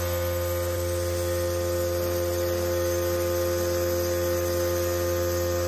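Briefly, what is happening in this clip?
Vibratory stress relief exciter (an electric motor with eccentric weights clamped to a welded steel plate) running steadily at about 5,200 rpm, shaking the plate to relieve welding stress.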